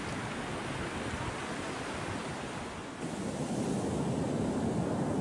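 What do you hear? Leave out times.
Ocean surf breaking on a sandy beach.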